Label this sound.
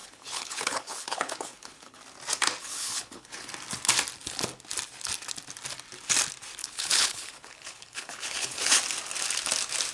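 cardboard box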